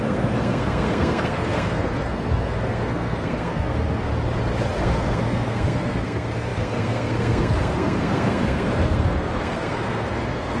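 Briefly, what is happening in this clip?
Small sea waves breaking and washing up a sandy beach: a steady rush of surf that swells and eases, with wind buffeting the microphone.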